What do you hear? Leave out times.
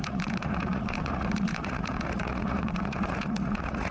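Mountain bike rolling over a rough dirt trail, heard from a camera mounted on the bike: a steady rumble of tyres and wind, with constant small rattles and knocks from the bike and mount.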